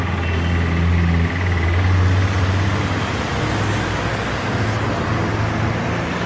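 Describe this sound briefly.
City street traffic: vehicle engines running and passing, with occasional horn toots.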